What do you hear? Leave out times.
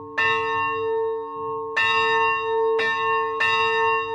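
The small church bell "Imrich" (note B", 60 kg, cast by the Dytrych family of Brodek u Přerova, 1983) swinging up and ringing.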